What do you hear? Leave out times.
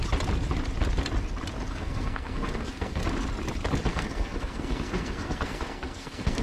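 Mountain bike descending a rough trail: wind buffeting the camera's microphone over the tyres on dirt and rock, with frequent clattering knocks from the bike's parts.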